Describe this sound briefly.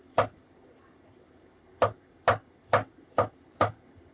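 Chinese cleaver chopping through a cucumber onto a wooden chopping board.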